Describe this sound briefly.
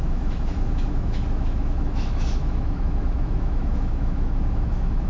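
Steady engine and road rumble inside a city bus, heard from the back seat.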